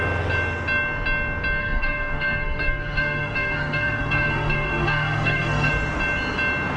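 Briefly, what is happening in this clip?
Amtrak Pacific Surfliner train led by a Siemens Charger diesel-electric locomotive arriving at a station. The engine drones low.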